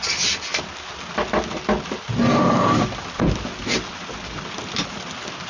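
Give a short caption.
Scattered knocks and clicks of glued pine boards being handled on a metal table top while a one-handed trigger bar clamp is fitted and tightened across them.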